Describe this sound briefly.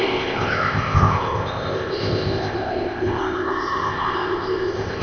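Basketballs bouncing on a hardwood court amid players' chatter, echoing in a large indoor sports hall.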